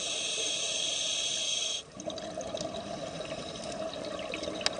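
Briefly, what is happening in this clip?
Scuba diver breathing through a regulator underwater.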